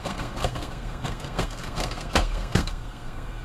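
A paper bag of charcoal briquets being handled: the bag crinkles and rustles, with irregular sharp clicks and crackles.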